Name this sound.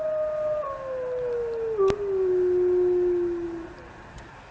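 wolf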